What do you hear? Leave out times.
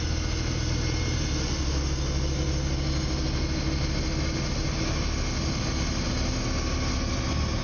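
Volvo B7TL double-decker bus's six-cylinder diesel engine running steadily, a low rumble heard from inside the upper deck.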